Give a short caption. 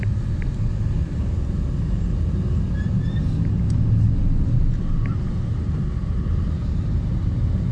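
Steady low rumble of a moving road vehicle and its tyres.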